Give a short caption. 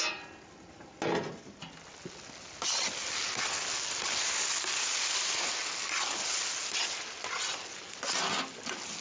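Mushroom pepper fry sizzling in a large wok while it is stirred with a ladle.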